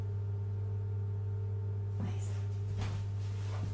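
A steady electrical hum with a higher, pure steady tone that comes in just after the start and holds unchanged: a recurring drone that has just started up again.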